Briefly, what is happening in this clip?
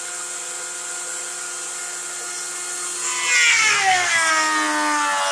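Ridgid benchtop thickness planer running with a steady motor whine.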